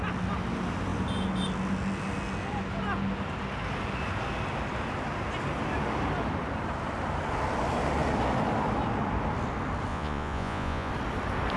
Avenue de la République, Bagnolet, France - Plan fixe